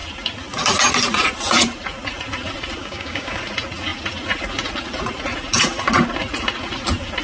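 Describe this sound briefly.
Thick cream sauce simmering in a frying pan, with scattered pops of bursting bubbles over a low steady hiss.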